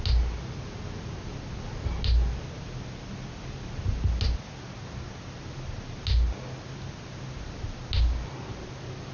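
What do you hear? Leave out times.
Diamond painting pen setting resin drills one at a time onto the adhesive canvas.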